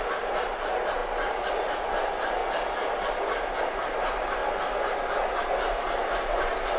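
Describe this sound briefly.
MTH O-scale model trains running on the layout track: a steady rolling rumble with a fine, even clicking of wheels over the rails.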